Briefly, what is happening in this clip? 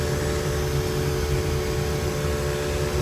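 Inside a car's cabin while driving slowly: a steady low rumble of engine and tyres, with a faint steady hum running over it.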